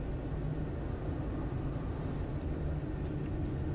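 Road and engine noise heard inside a moving car's cabin: a steady low rumble. From about two seconds in, light irregular clicking, several a second, joins it.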